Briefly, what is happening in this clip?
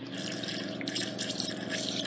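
Earigator ear irrigator flushing water into the ear canal, a steady pump hum with water splashing and trickling into the drainage basin.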